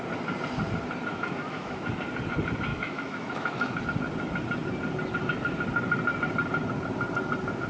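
Electric train running away along the track, a steady rumble that stays even, with a steady high-pitched tone above it.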